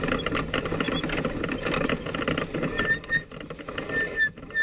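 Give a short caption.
Sprint car V8 engine running at low revs as the car rolls slowly.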